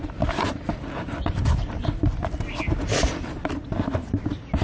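Hand kneading and pressing crumbly bait dough against the bottom of a plastic basin: irregular knocks and taps on the plastic, with a few short scraping sounds.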